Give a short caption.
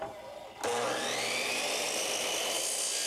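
A few light clicks come first.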